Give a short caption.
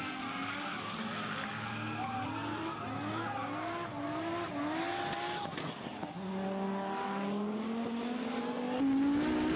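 A drift car's engine revving up and down while the tyres squeal in a slide.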